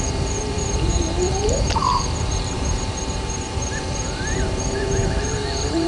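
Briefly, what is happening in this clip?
Night-time bush sounds: a high insect trill pulsing rapidly and steadily.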